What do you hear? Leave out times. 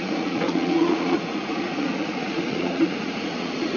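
Komatsu PC78US mini excavator's diesel engine running steadily while the machine digs and moves soil.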